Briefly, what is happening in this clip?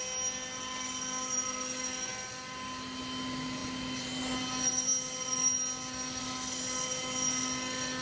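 CNC router spindle running steadily while its cutter mills a pocket in camphor laurel wood: a steady hum with a thin high whine that comes and goes, swelling and dipping a little as the cut loads and eases.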